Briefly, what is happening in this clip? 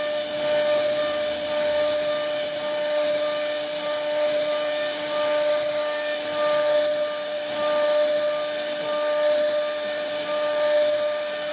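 CNC router spindle running with a steady high whine as its bit carves a decorative relief into a wooden door panel, with the hiss of wood being cut over it.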